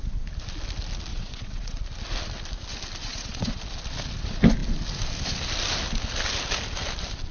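Wind buffeting the microphone while the nylon fabric of a new paraglider wing rustles and crackles as it is handled and spread out. There are two short knocks a second apart, about four and five seconds in.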